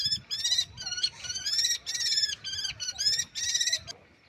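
Common kestrel calling in a rapid series of about ten high, harsh notes, stopping about four seconds in.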